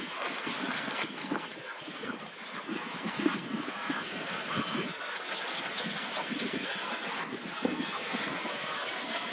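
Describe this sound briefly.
Dense, continuous din of many birds calling over one another in a stork nesting colony, with a steady noisy background under the calls.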